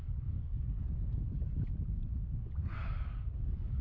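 Wind buffeting the microphone in a steady low rumble, with a short hiss about three seconds in.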